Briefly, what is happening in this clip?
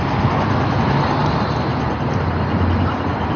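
City street traffic.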